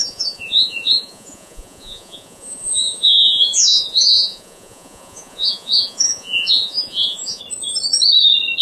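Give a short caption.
Songbirds singing in the wild.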